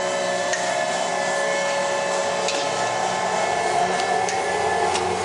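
Nicco NSG-6H automatic surface grinder running: a steady mechanical whine made of several constant tones over a low hum, with a few light clicks.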